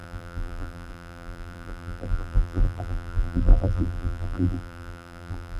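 Hollow thumps and knocks through the Feelfree Lure 11.5 kayak's plastic hull and its camera mount as the angler shifts his weight while playing a fish. The thumps bunch up in the middle, with the loudest about three and a half seconds in, and a few more come near the end.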